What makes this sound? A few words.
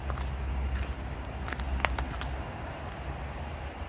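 rumble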